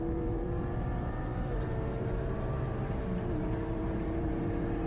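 Porsche GT4's naturally aspirated flat-six accelerating down a long straight, heard from inside the cabin: a steady engine note that climbs slowly in pitch with a couple of small dips, over tyre and road rumble.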